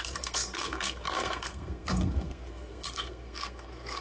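A run of small clicks and crinkling handling noises, with a dull thump about two seconds in and a few more clicks near the end.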